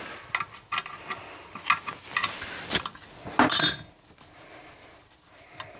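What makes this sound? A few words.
metal tools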